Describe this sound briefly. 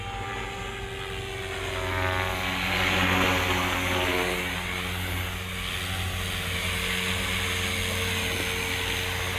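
Electric Beam E5 Archon RC helicopter's motor and rotor whine.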